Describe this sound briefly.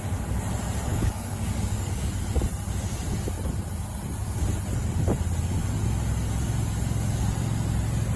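Diesel tractor with a grain cart running steadily, unloading wheat into a semi grain trailer through its auger, with wind buffeting the microphone.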